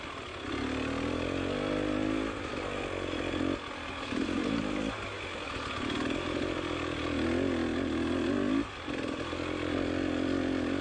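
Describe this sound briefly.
Dirt bike engine pulling up a steep trail, the throttle opening and closing so that the revs rise and fall over and over, with short cuts where the throttle is chopped.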